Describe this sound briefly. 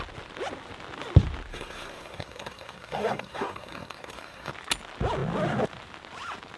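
Steady rain falling, a soft even hiss.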